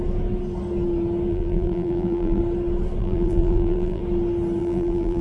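Kubota KX080-4 excavator's diesel engine running under load, heard from inside the cab, with a steady whine over a low rumble while the machine pries a stump and its roots out of the ground.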